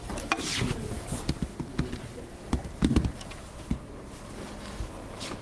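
Scattered light clicks and knocks in a quiet room, with a cluster of dull thuds about three seconds in.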